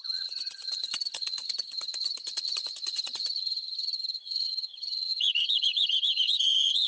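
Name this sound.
cricket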